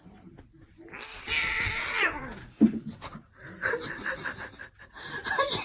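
A cat gives a long meow that falls in pitch near its end, followed by a sudden thump about two and a half seconds in; a run of short choppy sounds follows.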